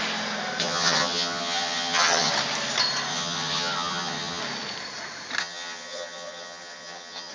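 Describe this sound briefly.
An off-road 4x4's engine revving hard in repeated bursts, its pitch rising and falling as it works its way up a steep, leaf-covered slope.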